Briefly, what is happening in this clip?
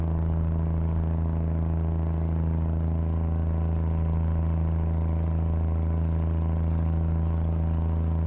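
A car ferry's engine running steadily at cruising speed, a loud, even low drone heard from the deck.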